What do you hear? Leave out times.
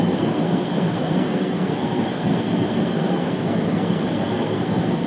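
Steady background room noise, an even low hum with no speech.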